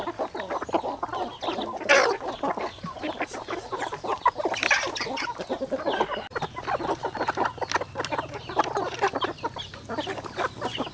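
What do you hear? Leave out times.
A flock of chickens clucking steadily as they feed.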